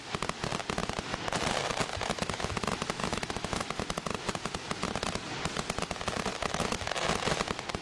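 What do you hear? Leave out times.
Fireworks display.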